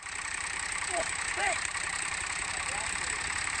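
New Holland Al-Ghazi tractor's diesel engine running steadily at low revs, a deep even chugging rumble.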